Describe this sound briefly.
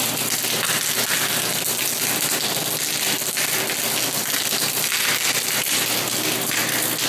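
A steady stream of water falling from a small hole drilled into a hollow concrete beam and splashing onto the concrete floor: a constant spattering hiss. The water is leak water that had collected inside the beam's hollow core and is draining out without slowing.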